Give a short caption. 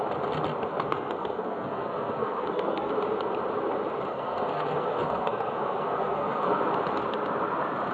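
A 7.5 inch gauge ride-on miniature train running along its track, with a steady rumbling noise of the wheels on the rails.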